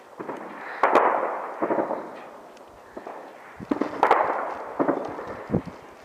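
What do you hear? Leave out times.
Distant gunfire and explosions from fighting around the airport: a string of sharp cracks and several heavier bangs, each rolling away in a long echo.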